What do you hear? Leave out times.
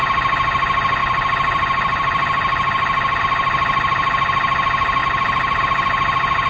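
A loud, steady, unbroken high-pitched tone with a low hum beneath it, not changing in pitch or level.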